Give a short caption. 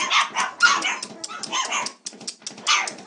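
A litter of 3.5-week-old Bouvier des Flandres puppies yipping and barking in repeated high-pitched bursts, several voices overlapping, with many small sharp clicks under them.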